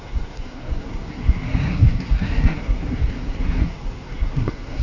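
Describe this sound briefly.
Wind rumbling on a head-mounted camera's microphone.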